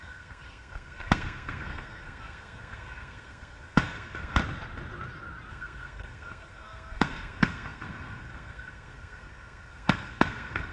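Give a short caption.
Aerial firework shells bursting overhead.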